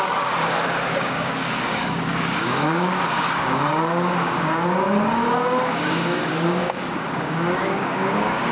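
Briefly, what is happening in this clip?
Drift cars sliding in tandem, their engines revving up and down in quick swoops.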